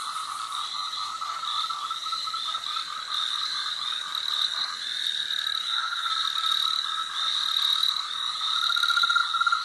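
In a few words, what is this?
frogs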